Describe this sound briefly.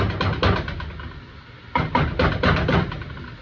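Silicone spatula stirring chopped onions in a stainless steel frying pan: two bursts of quick scraping strokes against the pan, over a faint steady sizzle of onions in oil.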